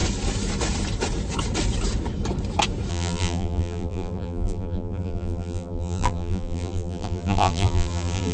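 Steady low hum inside a parked car's cabin, with a few short clicks and light rustling as food, a napkin and a ketchup packet are handled while eating.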